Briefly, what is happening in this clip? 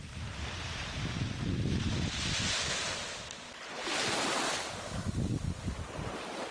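Small waves washing onto a sandy beach.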